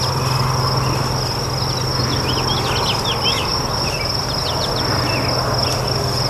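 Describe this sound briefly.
A steady, high, unbroken insect trill, cricket-like, with many short quick chirps scattered over it.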